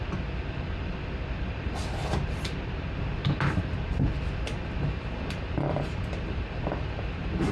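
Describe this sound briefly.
A sealed cardboard box being unwrapped and cut open by hand: plastic wrap crinkling, a knife slitting the box and the flaps folding back. Scattered sharp knocks and taps of box and blade are heard.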